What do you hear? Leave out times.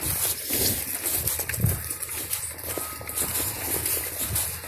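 Footsteps through dry grass and fallen leaves, with irregular crackling and rustling throughout.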